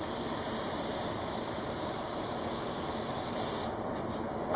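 Compressed-air spray gun hissing steadily as it sprays clear lacquer onto a guitar body. The sharp upper part of the hiss cuts off about four seconds in as the trigger is let go.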